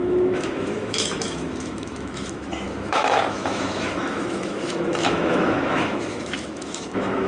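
Metal motorcycle carburetor parts being handled and set down in a plastic parts tray: light clicks and knocks, with one sharp clack about two and a half seconds in.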